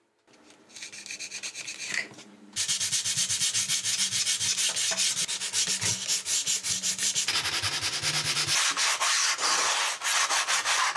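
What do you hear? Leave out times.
Hand work on a foam model wing.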